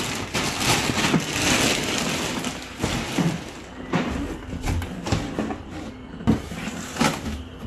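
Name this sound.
plastic bag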